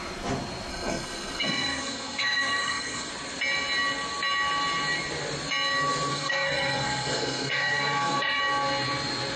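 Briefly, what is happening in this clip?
Steam locomotive sounds for a model of Sierra Railway #3.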